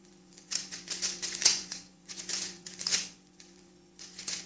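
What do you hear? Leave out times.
Guoguan Yuexiao 3x3 speedcube being turned fast by hand in a timed solve.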